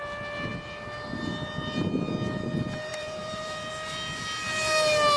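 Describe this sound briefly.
Electric motor and propeller of a foam RC F-15 model jet, whining at a steady pitch while it flies.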